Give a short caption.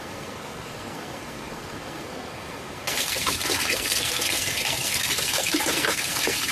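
Falling water: a steady hiss of rain or water.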